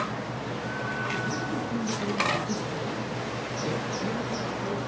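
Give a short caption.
Marina ambience.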